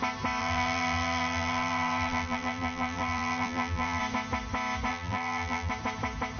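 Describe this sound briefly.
Bank of roof-mounted air horns on a customised dump truck sounding one long, steady chord of several tones.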